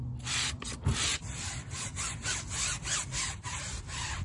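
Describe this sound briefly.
Stiff-bristled tyre brush scrubbing a wet car tyre sidewall in quick repeated strokes, a dense scratchy rasping, over low wind rumble on the microphone.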